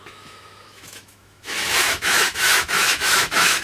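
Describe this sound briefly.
Pallet-wood boards being hand-sanded with coarse 60-grit sandpaper.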